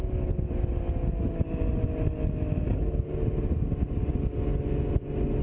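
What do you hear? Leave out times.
Porsche Boxster Spyder's 3.8-litre flat-six running on the move.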